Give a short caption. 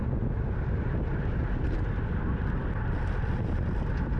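Steady rush of wind over a bike-mounted camera's microphone, mixed with tyre and road noise, from a road bike racing in a pack at about 25 mph.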